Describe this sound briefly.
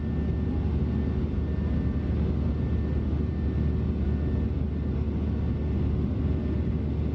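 Boeing 737-800 climbing after takeoff, heard from the cabin: a loud, steady rumble with a whine of several engine tones.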